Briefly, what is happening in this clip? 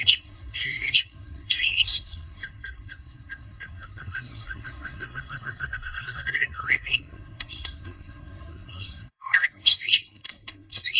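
White-rumped shama singing hard in a fired-up state: loud repeated whistled phrases.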